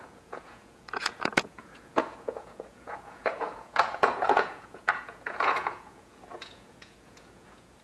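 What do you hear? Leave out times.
Metal hand tools clinking and clattering as a hand rummages through a toolbox drawer.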